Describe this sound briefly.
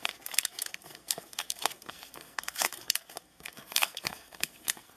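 Plastic wrapper of a 30-card basketball trading card pack crinkling and crackling continuously as it is handled, torn open and peeled back from the stack of cards.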